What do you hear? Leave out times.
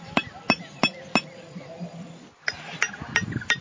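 A bamboo stake being hammered into grassy ground.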